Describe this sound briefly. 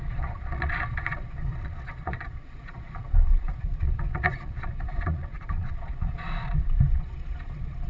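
Sailboat under way.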